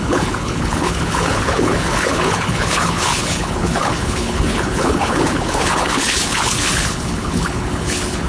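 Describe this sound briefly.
Water sloshing and splashing in a plastic tub as a Siberian husky moves about in it.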